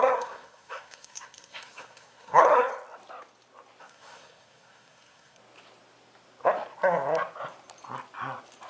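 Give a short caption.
Airedale terrier whining and barking in a frustrated tantrum over another dog's rawhide chew.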